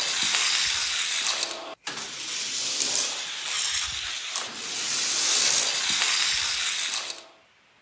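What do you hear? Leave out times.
Die-cast Hot Wheels cars rolling down and along an orange plastic track, a steady rolling hiss from the wheels on the plastic.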